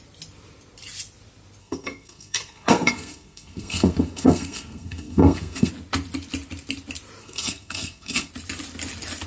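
A whisk beating softened butter into egg yolks and sugar in a glass mixing bowl, clinking against the bowl's sides. A few light taps come first, then about three seconds in the beating starts as a run of irregular clinks and knocks, loudest in the first few seconds.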